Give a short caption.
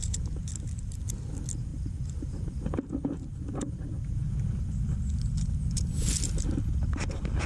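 Steady low rumble of wind buffeting an action-camera microphone, with scattered clicks and rustles from handling the catch and tackle.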